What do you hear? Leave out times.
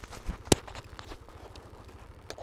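Clip-on lavalier microphone being handled and adjusted: irregular rustling, scraping and clicking right at the mic.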